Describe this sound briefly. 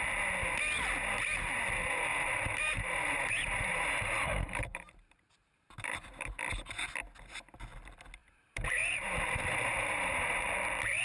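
Onboard sound of an RC buggy's Novak Ballistic 8.5 brushless motor and drivetrain, whining up in pitch again and again as the car accelerates, over a steady rush of road noise.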